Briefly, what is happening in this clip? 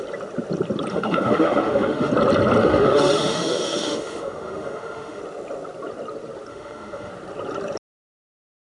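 Scuba diver breathing through a regulator underwater: hissing and bubbling throughout.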